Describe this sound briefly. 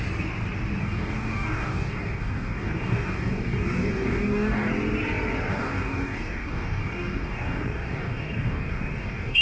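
City street traffic: a steady rumble of cars going by.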